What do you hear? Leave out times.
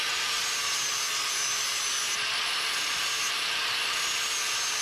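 Electric angle grinder grinding a steel lawn mower blade to sharpen its edge: a steady motor whine over a harsh grinding hiss, the pitch sagging slightly now and then as the disc bears on the steel.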